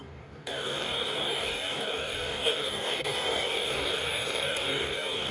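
Midland weather alert radio's speaker giving a steady static hiss, starting about half a second in, while it sits on FM presets with no station coming through. Just before the hiss starts there is a brief quiet gap with one short beep.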